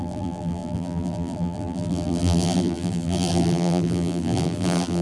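A vehicle engine revving, its pitch climbing several times in quick succession through the second half.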